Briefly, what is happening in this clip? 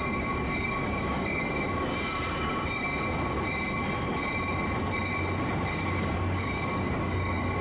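Train wheels squealing steadily on the rails, several high ringing tones held over a low rumbling run, heard from aboard the moving train.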